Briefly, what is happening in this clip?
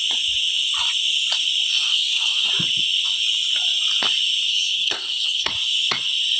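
Steady high-pitched chorus of insects throughout, over a machete chopping grilled chicken on cardboard laid on concrete: a few soft knocks.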